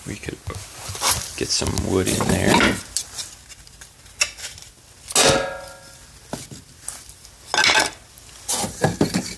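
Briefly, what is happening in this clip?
Irregular clatter and knocks of hard objects being handled, in separate bursts with quiet gaps.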